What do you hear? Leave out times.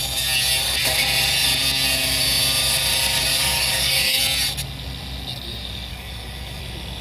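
Makita angle grinder's cut-off wheel cutting into a soft cast metal meat grinder body, a steady high-pitched grinding whine, the cut cooled with a trickle of water.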